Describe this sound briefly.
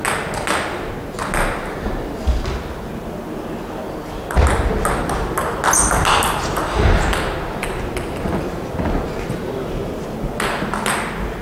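Table tennis ball ticking off paddles and the table. A few single ticks come first.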